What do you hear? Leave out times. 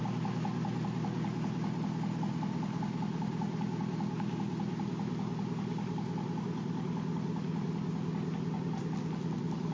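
2007 Chevrolet Avalanche V8 with an aftermarket exhaust idling steadily.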